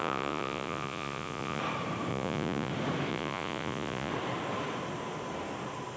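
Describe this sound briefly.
Boeing 747-8 passing close on its landing, its four GEnx turbofans making a loud, steady jet roar with a whine that slowly falls in pitch.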